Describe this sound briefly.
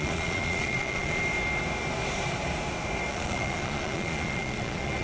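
Airliner's jet engines running steadily, a high whine over a lower hum and a broad rush of engine noise.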